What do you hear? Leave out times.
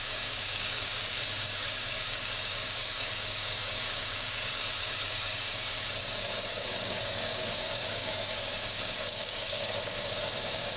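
Belt grinder switched on and running.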